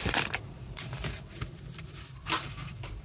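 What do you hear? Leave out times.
Panini Prizm baseball cards being handled and flipped through.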